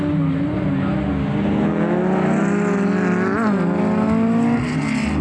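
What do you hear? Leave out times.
Small rallycross cars' engines revving hard as they race around the track, pitch rising and falling with throttle and gear changes.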